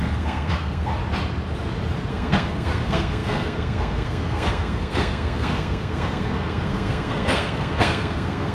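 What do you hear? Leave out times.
Passenger train of the State Railway of Thailand rolling along, heard from inside a carriage.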